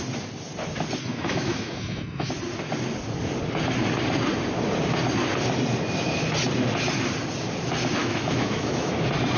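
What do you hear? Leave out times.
Container freight train hauled by an EF210 electric locomotive rolling past at speed: a steady rumble of wheels with rapid clicks over the rail joints.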